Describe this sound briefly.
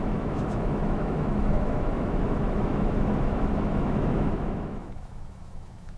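Toyota 4Runner driving on a highway, heard from inside the cabin: a steady drone of engine and tyre noise with a low hum.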